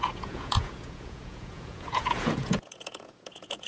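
Plastic clicks and light scraping as an electrical cable is pushed into the port of a blue plastic remodel electrical box and the box is handled, with a run of sharp clicks in the first second and a few more near the middle.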